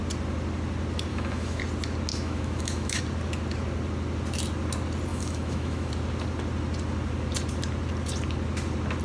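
Snow crab shells being cracked and picked apart by hand: scattered sharp cracks and snaps, loudest about two and a half seconds in and twice near the end, over a steady low hum.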